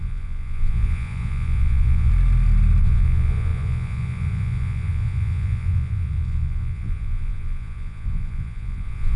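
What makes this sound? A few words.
car engine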